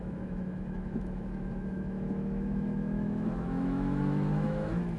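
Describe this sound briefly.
Porsche sports car engine heard from inside the cabin, pulling hard on track.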